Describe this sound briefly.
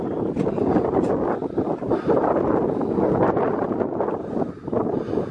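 Wind buffeting the camera's microphone: a loud, uneven rushing noise that rises and falls.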